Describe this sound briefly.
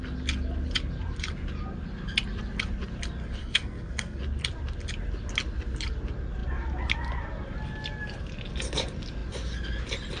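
A person chewing a mouthful of squid and rice.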